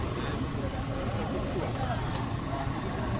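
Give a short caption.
Indistinct voices of people talking over the low, steady rumble of road traffic.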